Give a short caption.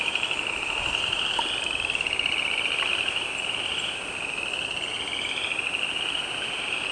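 A dense chorus of frogs calling: many shrill, rising calls overlapping without a break.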